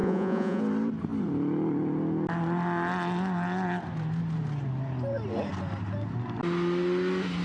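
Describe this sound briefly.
Rally sprint cars driven hard through corners one after another: first a Subaru Impreza, later BMW 3 Series cars. Their engines rev high and drop again and again with gear changes and braking, with tyre squeal in the corners.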